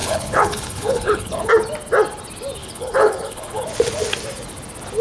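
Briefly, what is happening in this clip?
Young European hamsters foraging among cereal stalks: a run of short, sharp sounds at irregular intervals.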